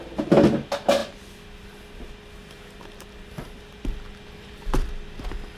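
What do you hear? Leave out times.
Cardboard trading-card boxes being handled: picked up, slid and set down, giving scattered light knocks and scrapes.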